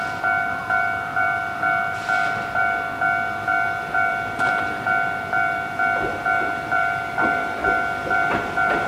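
Railway level-crossing warning bell ringing steadily at about two strikes a second. Under it, a Hankai Tramway Mo 701-series tram approaches over the points, its wheels clicking over rail joints a few times in the second half, with a low rumble starting near the end.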